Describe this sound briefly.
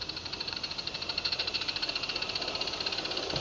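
Roundhouse 'Jack' 0-4-0 live-steam garden-railway locomotive working hard, with rapid steady exhaust chuffs and steam hiss, as its train of sand wagons rattles over the track.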